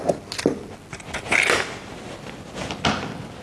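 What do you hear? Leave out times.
Cardboard shipping box being opened by hand: scrapes and rustling of cardboard with scattered sharp knocks as the top is worked free and the flaps are pulled open.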